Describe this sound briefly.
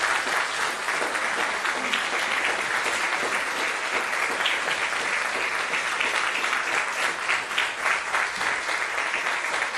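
Congregation clapping.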